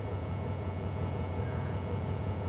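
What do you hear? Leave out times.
Diesel-electric locomotive engine of Pakistan Railways AGE-30 No. 6011 running steadily with an even, loud hum.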